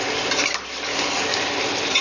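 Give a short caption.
Mutton pieces sizzling in oil in a stainless-steel kadai while a steel ladle stirs and scrapes them against the pan, with a few sharper scrapes along the way. The meat juices have nearly cooked off and the masala is being fried down.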